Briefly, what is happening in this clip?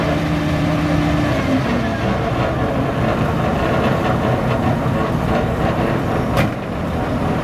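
Diesel engine of a 2002 Mack RD688S roll-off truck running steadily while its tarp arm is worked.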